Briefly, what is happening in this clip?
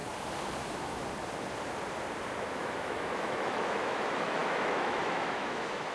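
Sea surf washing on a beach.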